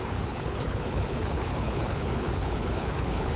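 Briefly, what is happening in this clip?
Heavy rain falling steadily in an even hiss.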